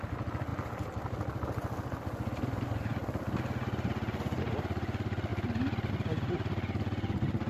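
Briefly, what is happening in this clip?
Motorcycle engine running steadily under way, its note shifting a few times as the ride goes on.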